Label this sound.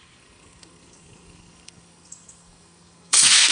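rifle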